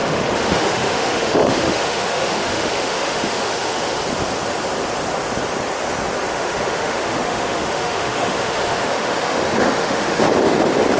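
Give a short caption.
Surf of the Cantabrian Sea breaking and washing up a flat sandy beach, a steady rush of waves.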